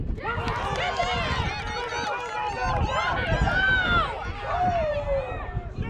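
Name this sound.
crowd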